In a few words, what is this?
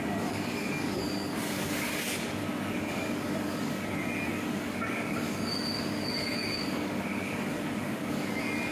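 machinery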